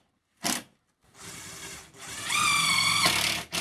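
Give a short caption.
Cordless drill driving screws into OSB wall sheathing: repeated bursts of motor whine that rise and fall in pitch with each screw, cut off abruptly again and again.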